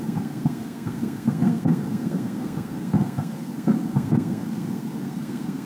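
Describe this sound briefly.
Distant fireworks display bursting: an irregular string of low thuds and pops.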